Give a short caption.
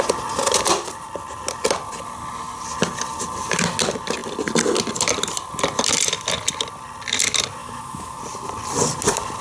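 Plastic clicks, rattles and scrapes of a Hot Wheels Race & Rinse car wash playset being worked with a die-cast car on its track and in its wash tower.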